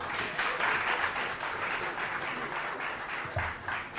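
Audience applauding: many hands clapping in a steady patter that thins out near the end.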